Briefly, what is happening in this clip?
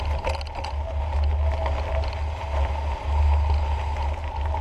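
Mountain bike rolling along a gravel trail, with scattered small clicks and rattles. Wind buffets the camera microphone throughout in a fluttering low rumble.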